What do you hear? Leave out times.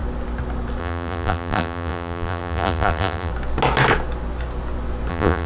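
A small screwdriver turning screws out of a plastic LED flashlight's housing, and the plastic case being handled. Scattered faint clicks and light knocks.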